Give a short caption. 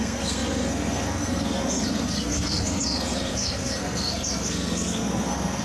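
Outdoor ambience with many small birds chirping and twittering throughout, short quick calls over a steady background.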